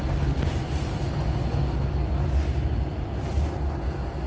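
Electric commuter train running past a station platform: a steady low rumble with a faint hum.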